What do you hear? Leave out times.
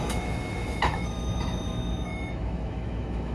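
Inside a Taipei Metro C341 train car over a steady low rumble.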